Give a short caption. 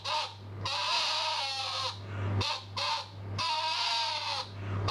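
A cut piece of burst rubber balloon, blown through and stretched at the lips like a reed, squealing in wavering, wailing cries that sound like a crying baby, several cries with short breaks between.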